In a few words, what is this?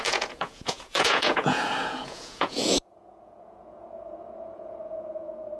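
ice cubes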